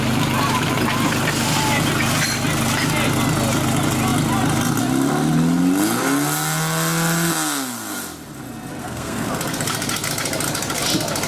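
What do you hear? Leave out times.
Portable fire pump engine running steadily.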